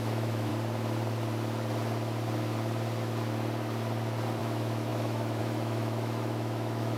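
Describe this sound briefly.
Vehicle engine running steadily while driving along a flooded road.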